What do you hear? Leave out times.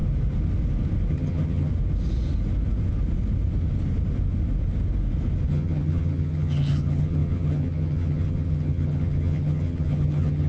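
Steady low rumble of engines and rushing air inside an Airbus A320 cabin on approach with the flaps extended, with a few faint clicks.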